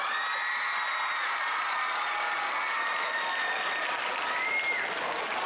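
Audience applauding and cheering, with long high-pitched shouts over the clapping.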